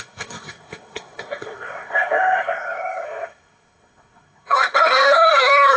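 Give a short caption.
White splash Brahma rooster crowing several times.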